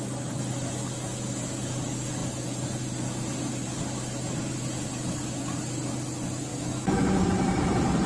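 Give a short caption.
Tacchi FTC 120 heavy-duty roll lathe running, a steady mechanical hum from its drive as the 1500 mm four-jaw chuck turns.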